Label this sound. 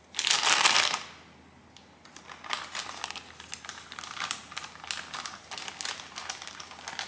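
packaging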